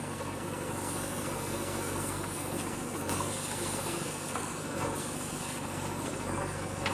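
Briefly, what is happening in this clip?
JCB 3DX backhoe loader's diesel engine running steadily as the backhoe arm digs, with several short sharp knocks from the digging.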